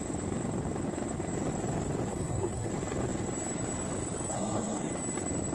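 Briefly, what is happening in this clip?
Helicopter hovering close by: a steady, dense rotor and engine noise with a constant high-pitched whine.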